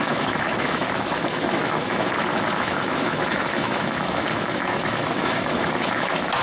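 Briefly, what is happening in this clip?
Braising liquid simmering and crackling steadily in a wok under a layer of vegetables.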